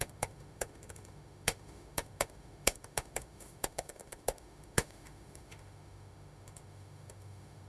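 Typing on a computer keyboard: about a dozen irregular keystrokes over the first five seconds, then it stops.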